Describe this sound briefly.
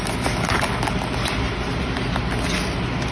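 Pages of a B6 Stalogy notebook being handled and turned by hand: a few short, crisp paper flicks and taps over a steady low background hiss.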